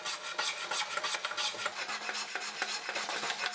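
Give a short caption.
A wood lathe roughing a square lime-wood blank: a gouge chatters rapidly against the spinning corners over the motor's hum.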